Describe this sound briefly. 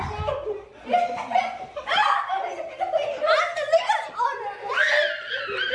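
A group of children and adults laughing and shouting over one another during rough play.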